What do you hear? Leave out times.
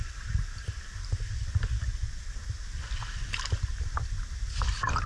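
Water lapping and sloshing at the surface close to the microphone.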